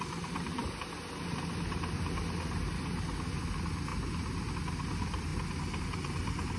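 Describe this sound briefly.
Diesel engines of farm tractors and a combine harvester idling steadily with a strong low hum.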